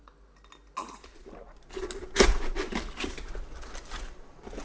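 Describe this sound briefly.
Plastic carrier bag and cardboard takeout boxes rustling and crinkling as a delivery order is unpacked, with sharp knocks of containers and boxes set down on a table.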